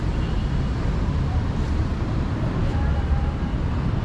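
Steady low rumble of city road traffic mixed with wind on the microphone, with faint voices of people close by.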